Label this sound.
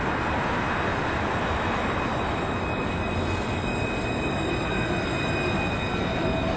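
tram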